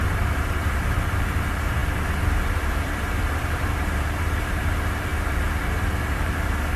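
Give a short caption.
Steady low hum with a haze of hiss, unchanging throughout: constant machine-like background noise.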